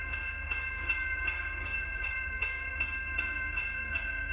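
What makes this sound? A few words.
crossing bell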